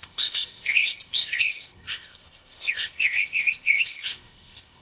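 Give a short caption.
Bird-lure recording of many small songbirds calling at once: dense, overlapping chirps, trills and short whistles with no real pause.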